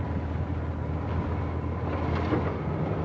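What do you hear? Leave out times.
Dodge van's engine running with a steady low drone and some faint rattles.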